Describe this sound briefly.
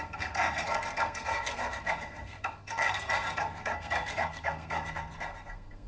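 Small hand file rasping back and forth across a metal rod clamped in a bench vise, in two runs of quick strokes.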